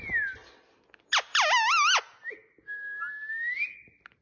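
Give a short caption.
Indian ringneck parakeet whistling and calling.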